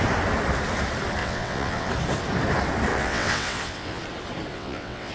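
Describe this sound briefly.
Ocean waves crashing and splashing close by, with wind buffeting the microphone.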